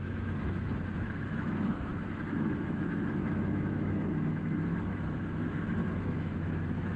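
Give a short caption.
Yamaha four-stroke snowmobile engine running steadily while riding a trail, heard from the rider's seat.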